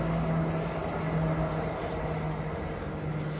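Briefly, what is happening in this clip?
A passing train.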